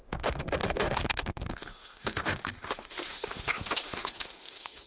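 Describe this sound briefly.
Water gurgling and sloshing, muffled and low, heard through a camera held underwater, cutting out again and again in short gaps.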